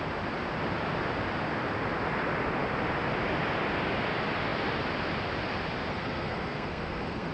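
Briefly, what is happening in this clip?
Ocean waves breaking and washing up a flat sandy beach.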